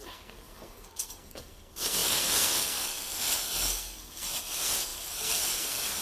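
Thin plastic bag rustling and crinkling as it is pulled off a boxed subwoofer, faint at first and loud and continuous from about two seconds in.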